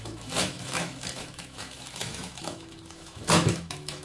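Protective plastic sheeting and blue tape being crinkled and peeled off a 3D printer's door, in several short crackles, the loudest about three and a half seconds in.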